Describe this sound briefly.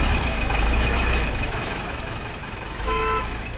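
Tractor engine running.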